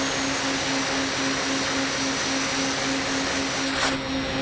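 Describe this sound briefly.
Steady drone of an FPV aircraft's propeller motor holding one pitch over a dense rushing noise.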